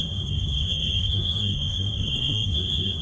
Patmos, Vagia, Griechenland - Nachtstimmung
Grillen
Juni 2002